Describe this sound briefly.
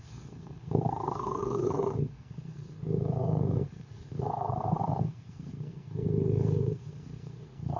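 Hairless Sphynx cat purring as it is stroked.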